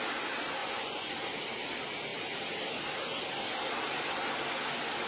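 Loud, steady rush of jet engine noise and streaming air on the phone's microphone as a military transport jet rolls along the runway.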